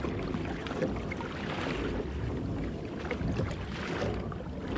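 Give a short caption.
Wind on the microphone and small ocean waves lapping and slapping against a kayak's hull: a steady rushing with irregular soft splashes.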